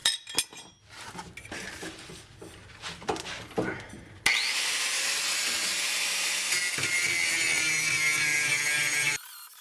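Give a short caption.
Metal handling under a car: irregular clinks, scrapes and rubbing as a steel subframe reinforcement plate and its bolts are fitted by hand.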